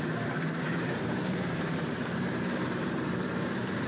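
Land Rover Defender's engine running steadily at low speed, heard from inside the cab while it drives along a rough track.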